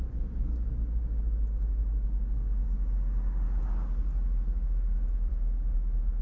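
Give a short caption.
Daihatsu Copen driving along at a steady pace, heard from the car: an unbroken low rumble of engine, road and wind noise.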